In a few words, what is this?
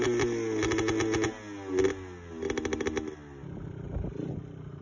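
motorcycle engine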